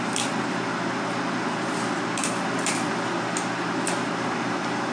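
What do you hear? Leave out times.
Kitchen shears snipping through a raw red sea bream fillet.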